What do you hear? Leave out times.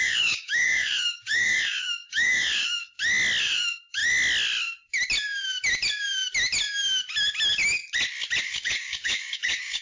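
Domestic canary singing.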